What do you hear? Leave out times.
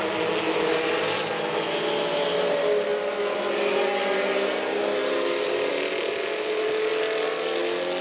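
Several Group C sports-prototype race car engines running on track at once, their overlapping pitches rising and falling as the cars accelerate and slow through the corners.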